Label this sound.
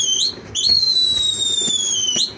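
whistle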